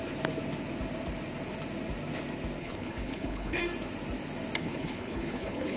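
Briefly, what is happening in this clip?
Steady low background hum with a few faint, light clicks.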